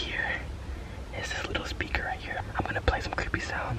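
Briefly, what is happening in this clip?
A man whispering close to the microphone in short broken phrases.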